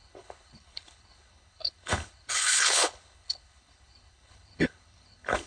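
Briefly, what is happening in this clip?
Shovel scraping and scooping sandy soil to level the floor of a dug pit: a string of separate scrapes with pauses between them, a few louder than the rest.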